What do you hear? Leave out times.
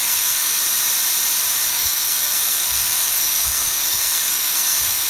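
Steady, even hiss with no change in level, and now and then faint low rumbles of wind on the microphone.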